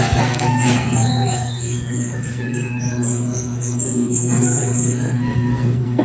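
Birds chirping in the background, with a quick run of high chirps about three seconds in, over a steady low hum.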